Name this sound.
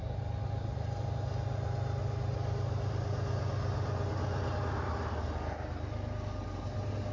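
freight train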